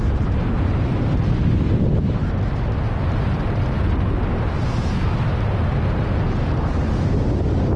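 Freefall wind rushing over the camera's microphone: a loud, steady buffeting of air from a skydiver falling after a balloon exit.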